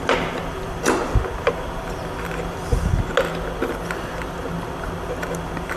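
Handling of a small metal lab clamp as it is lowered on a support rod and fitted around a round-bottom flask's neck. It makes a few separate sharp clicks and a couple of soft knocks over a faint steady hum.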